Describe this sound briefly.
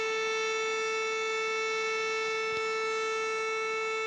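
Fire siren sounding one long, loud, steady tone whose pitch neither rises nor falls.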